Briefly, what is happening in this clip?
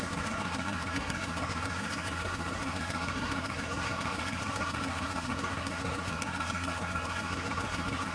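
Higgins boat (LCVP) engine idling steadily.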